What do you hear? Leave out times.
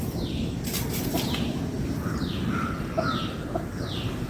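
A chick peeping.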